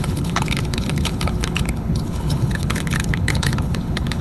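Crushed glass and mirror chips clicking and clinking as they are picked up by hand and sprinkled onto wet concrete topping. The clicks are small and irregular, over a low steady rumble.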